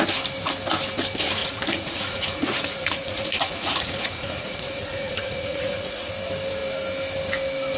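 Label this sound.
hand mixing food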